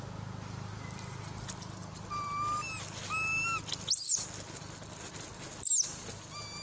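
Long-tailed macaques calling: a few short, high, whistle-like calls, with two level calls about two and a half seconds in and sharp rising-and-falling squeals near four and six seconds in.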